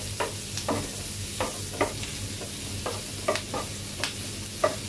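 Wooden spatula scraping and knocking chopped onion around a nonstick frying pan, in short irregular strokes about two a second. Under the strokes is the faint sizzle of onion shallow-frying in butter.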